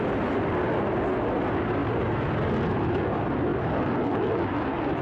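MiG-29 fighter jet flying overhead, its twin RD-33 turbofan engines making a loud, steady jet noise.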